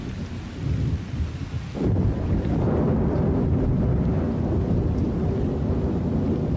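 Thunderstorm at the first rain of the season: rain falling, then about two seconds in a loud roll of thunder breaks and rumbles on.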